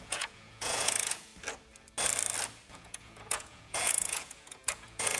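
Cordless electric ratchet with a 10 mm socket, running in short bursts of about half a second, four or five times, as it backs out the grille bolts one after another.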